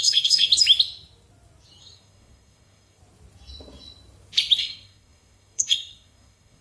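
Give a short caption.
European goldfinch singing.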